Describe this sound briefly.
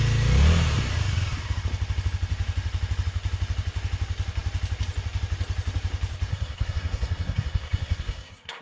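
Honda Dominator dual-sport motorcycle's single-cylinder engine idling.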